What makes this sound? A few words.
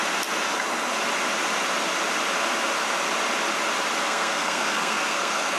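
hiss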